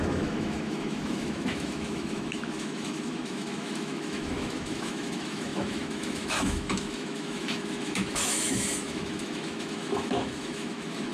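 Tool change on a CNC mill: a few sharp metallic clicks and knocks as an end mill in its tool holder is handled at the spindle, and a short hiss of air about eight and a half seconds in, over a steady machine hum.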